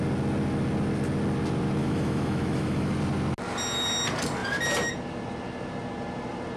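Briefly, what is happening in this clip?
Regional train's engine running while stopped at a station: a loud, steady hum of several even low tones.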